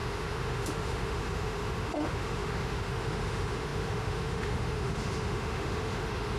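Steady low outdoor background rumble with a faint constant hum, like a distant engine. A single short, falling sound comes about two seconds in.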